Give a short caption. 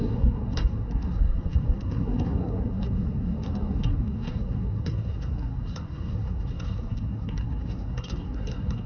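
Socket ratchet clicking in quick, uneven runs of small ticks as a 12 mm bolt holding the brake-line bracket is backed out.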